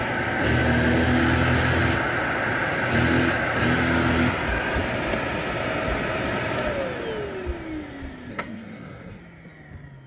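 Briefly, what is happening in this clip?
Maytag Savvy upright vacuum cleaner running with a steady whine.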